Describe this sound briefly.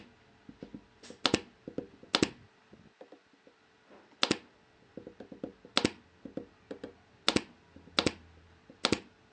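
Pneumatic nail gun firing brads into pine blocks.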